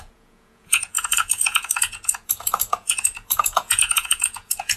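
Typing on a computer keyboard: one keystroke, a short pause, then a fast run of keystrokes from about a second in.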